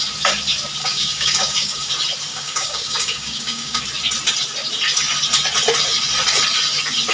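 Hot oil sizzling and crackling in a wok over a gas burner: a steady hiss with irregular pops, over a low burner hum.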